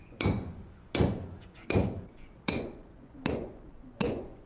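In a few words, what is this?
hammer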